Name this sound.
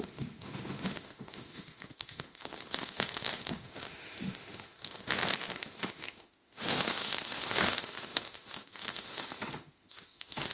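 plastic bag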